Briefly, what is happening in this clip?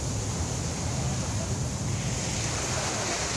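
Ocean surf breaking on a sandy beach. Three waves crash and wash up the shore.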